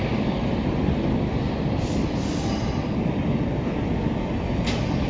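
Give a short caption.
Sanyo Electric Railway 3000-series electric train running into the platform and braking to a stop, its running noise growing louder as it draws near.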